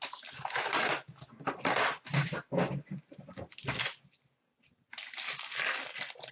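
Hockey card packs being handled and torn open: wrappers crinkling and tearing in irregular bursts, with a short break a little past three and a half seconds in.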